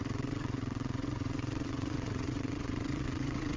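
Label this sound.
engine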